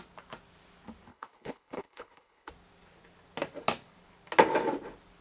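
Hard plastic clicks and taps as the clear plastic dome cover of an LED warning light bar is worked loose and lifted off its base, with a short, louder clatter near the end as the cover is handled on the table.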